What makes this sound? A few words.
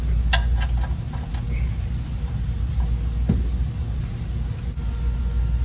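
ratchet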